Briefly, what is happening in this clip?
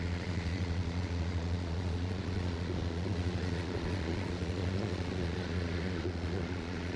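Diesel-hauled passenger train pulling away, heard from inside a carriage.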